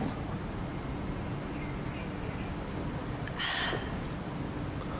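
Crickets chirping in a steady, regular high-pitched pulse, with a short swishing noise about three and a half seconds in.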